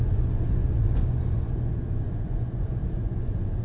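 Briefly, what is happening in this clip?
A Scania truck's diesel engine drones steadily, heard from inside the cab at highway speed.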